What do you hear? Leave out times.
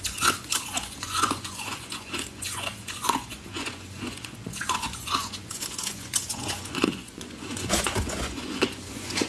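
Close-up biting and chewing of clumps of snowy, frozen ice.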